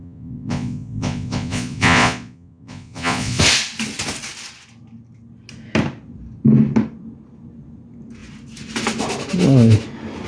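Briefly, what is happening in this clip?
High-voltage arcs from a 200 kV voltage multiplier snapping in irregular bursts over a faint steady low hum. The sparks jump where the loose high-voltage wires are not tight.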